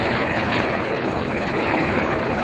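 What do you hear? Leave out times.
Military helicopter flying overhead.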